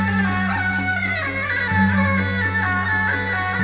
Jinghou St., Wenshan Dist., Taipei City - SoundMap20121128-3
Taipei City, Wenshan District, 集應廟停車場, 28 November 2012